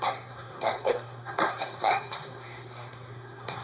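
Cat paw and a hand batting at a cardboard box, a string of quick taps and scuffs on the cardboard that thins out, with one more tap near the end.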